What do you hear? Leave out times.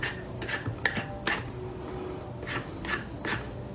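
A small kitchen knife peeling a root vegetable by hand.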